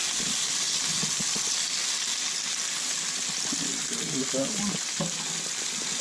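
Thick horse-eye jack steaks sizzling steadily in hot olive oil in a frying pan. A spatula scrapes and taps against the pan a few times as the steaks are lifted out.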